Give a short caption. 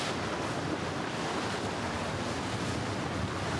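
Motor yachts running through a rough inlet: a low engine drone and the rushing hiss of hull wash and waves under wind noise on the microphone.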